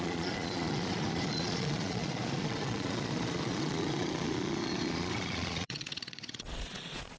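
Busy street traffic: motorcycle and vehicle engines running in a steady din. It cuts off suddenly about five and a half seconds in, giving way to a choppier stretch of traffic noise that stops just before the end.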